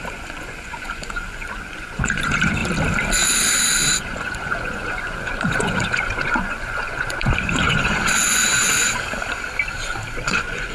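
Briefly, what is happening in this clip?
Scuba regulator breathing underwater.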